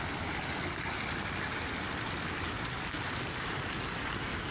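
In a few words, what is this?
wind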